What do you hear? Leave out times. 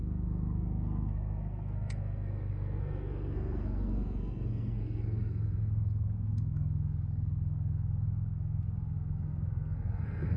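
Road traffic on a highway bridge.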